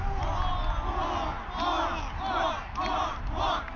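A group of players shouting and cheering together, ending in about four loud shouts in quick rhythm, about half a second apart. Wind rumbles on the microphone underneath.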